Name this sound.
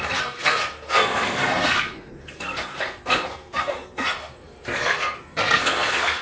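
trowel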